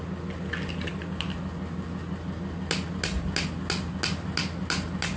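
Small hard-plastic toy pieces clicking against a pink plastic holder as they are handled: a few faint clicks, then a run of eight sharp clicks at about three a second.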